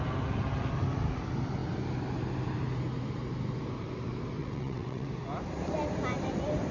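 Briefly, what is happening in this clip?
A vehicle's engine running with a steady low hum.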